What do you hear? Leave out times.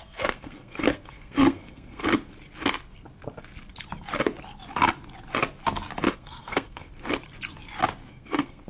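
A mouthful of ice being chewed.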